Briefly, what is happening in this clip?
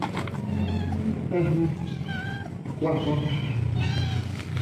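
Kittens meowing repeatedly.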